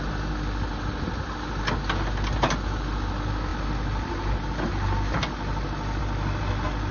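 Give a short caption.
A steady low engine-like hum.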